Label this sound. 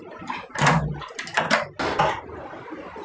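door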